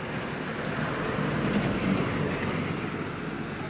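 A road vehicle passing close by: a steady rumbling noise that swells about halfway through and then eases off.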